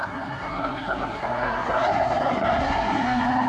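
Car tyres squealing in long, wavering skids over engines held at high revs, as cars spin through burnouts and doughnuts. The squeal grows louder over the first two seconds.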